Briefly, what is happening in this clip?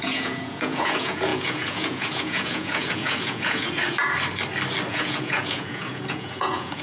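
A metal spatula stirring and scraping a thick, wet coconut-paste masala around a metal wok: an irregular run of scrapes and clinks against the pan.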